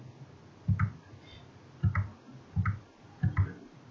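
Computer mouse button clicking about five times, roughly once a second, each click a quick press-and-release pair.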